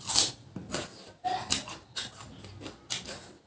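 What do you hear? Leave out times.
Eating rice and mutton curry by hand: fingers mixing and squishing rice with curry on a plate, and chewing.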